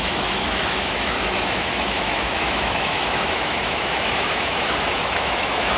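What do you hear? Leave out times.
Steady rush of water spilling from a koi pond's filter outlet into the pond.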